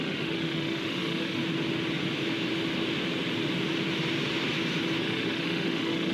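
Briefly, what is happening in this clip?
Twin jet engines of an Allegiant Airbus A320-family airliner running steadily at taxi power: an even rush with a steady low hum.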